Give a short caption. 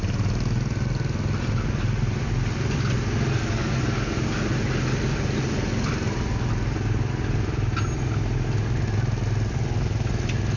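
Small gasoline engines of go-kart-style track-ride cars running steadily, heard from onboard one of the cars: a loud, even low drone with no change in speed.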